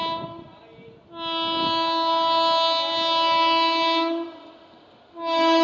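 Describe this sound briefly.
Indian Railways electric locomotive sounding its horn in a series of blasts as it approaches at speed.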